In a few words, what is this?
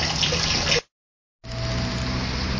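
water fountain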